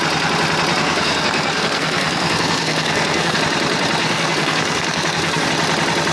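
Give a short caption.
Engine idling steadily with a fast, even ticking rattle, which the owner suspects comes from the cam chain.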